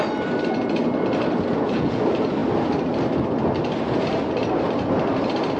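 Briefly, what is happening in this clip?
Vintage electric streetcar running along its track, heard from inside the wooden car: a steady rumble and clatter of wheels on rails.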